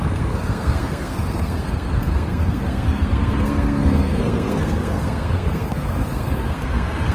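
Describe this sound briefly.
Road traffic: cars driving through an intersection, a steady rumble of engines and tyres.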